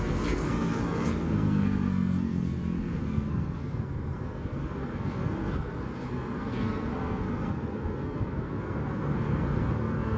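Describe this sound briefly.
DF4B diesel-electric locomotive approaching slowly, its diesel engine running with a low note that rises and falls with the throttle.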